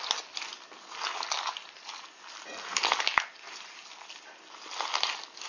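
Foam-bead slime (floam) being squeezed and stretched by hand, the packed beads giving off crackly crunching pops in swells every second or two, loudest about three seconds in.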